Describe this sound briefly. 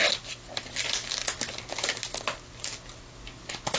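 A utility knife cutting open a cardboard shipping box: irregular scratchy slicing strokes and clicks on the cardboard, with some crinkling.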